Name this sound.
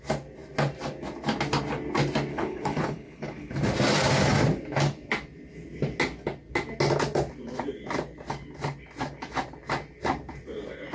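power drill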